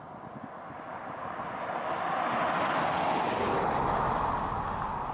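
Small business jet on final approach, its engine noise an even rush that grows louder as it nears, peaking about four seconds in and then easing slightly.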